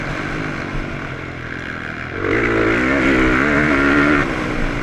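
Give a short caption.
Motocross bike engine heard from the onboard camera.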